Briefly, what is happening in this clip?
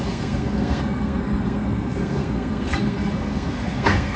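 Parked Brookville Liberty NXT streetcar humming steadily, its onboard equipment running at standstill.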